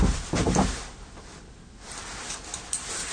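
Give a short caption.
Dishes and wooden kitchen items being handled and set down: irregular knocks and clinks, some sharp and loud.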